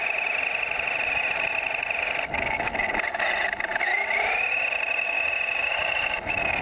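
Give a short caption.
Onboard sound of an RC car's motor and drivetrain whining over steady road noise from the tyres.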